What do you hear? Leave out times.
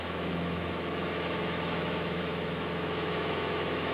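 Propeller aircraft engine droning steadily in flight, a low hum with a steady stack of engine tones.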